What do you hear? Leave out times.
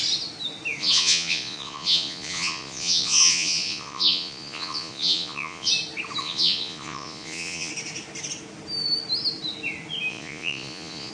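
Birds chirping and calling over and over.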